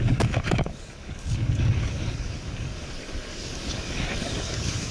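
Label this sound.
surf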